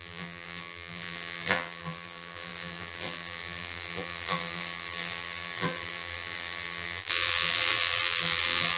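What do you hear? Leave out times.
Sliced onion frying in oil in an aluminium pressure-cooker pot, stirred with a wooden spoon that knocks against the pot.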